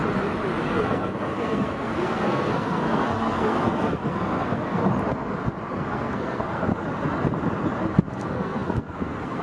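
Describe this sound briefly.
Steady road and engine noise of a moving car, with indistinct voices underneath.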